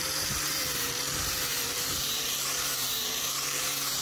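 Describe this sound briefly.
Angle grinder fitted with a foam polishing pad buffing a rosewood axe handle, its motor note wavering as the pad is worked along the wood.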